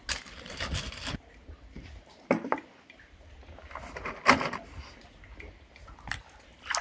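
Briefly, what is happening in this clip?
Water splashing and dripping in short, separate bursts, mixed with scattered knocks and rustles of handling.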